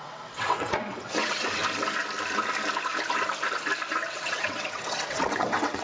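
Toilet flushing: a click about a second in, then a loud rush of water swirling down the bowl.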